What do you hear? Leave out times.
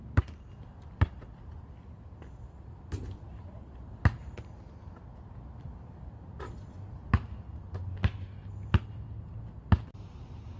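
Basketball bouncing on an asphalt court.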